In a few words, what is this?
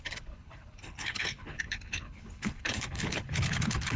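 drill press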